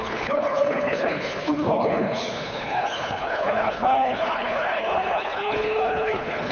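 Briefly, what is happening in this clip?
Basketball game sounds on a hardwood court: sneakers squeaking in short chirps, the ball bouncing, and men's voices calling out and shouting.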